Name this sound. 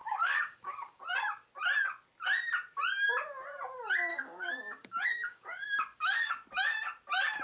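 puppy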